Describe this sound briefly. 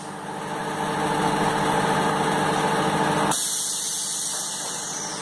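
Thermocol plate forming machine running.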